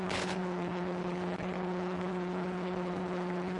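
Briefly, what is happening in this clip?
Quadcopter's brushless motors and propellers running steadily in flight, heard from the camera on board.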